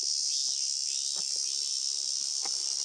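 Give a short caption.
Cicadas droning in a steady, high-pitched chorus, with faint footsteps on stone steps at a walking pace beneath it.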